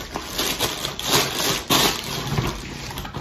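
Packing paper rustling and crinkling in irregular handfuls as a sneaker box is unpacked, with a couple of louder crinkles about halfway through.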